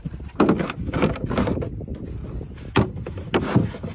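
Hard plastic chainsaw carrying case being closed: plastic knocking and shuffling, with several sharp clacks in the second half as the lid is pressed down and latched.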